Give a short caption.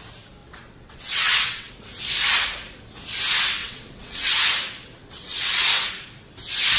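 Stiff-bristled long-handled brush scrubbing wet, soapy concrete paving stones in steady back-and-forth strokes.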